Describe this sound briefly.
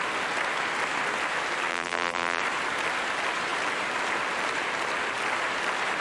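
Audience applauding.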